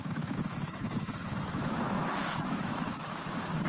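UH-60 Black Hawk-type helicopter flying low and close over a speeding boat: a rapid, steady rotor chop under a loud rush of wind and spray.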